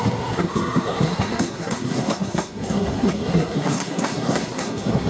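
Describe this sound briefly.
Siemens-propulsion R160B subway train pulling out and accelerating.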